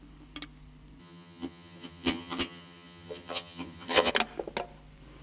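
Scattered sharp clicks and taps, a few at first and then quick clusters through the middle, over a faint steady low hum.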